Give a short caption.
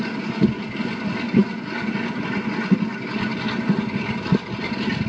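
Diesel locomotive engine of Class 45 'Peak' 45060, a Sulzer twin-bank twelve-cylinder, running under power with a steady drone, heard from a train window along with rushing air and track noise. The sound is played back through laptop speakers.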